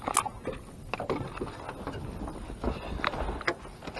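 Handling noise aboard a small fishing boat: a low rumble with scattered light knocks, and one sharp click about half a second in.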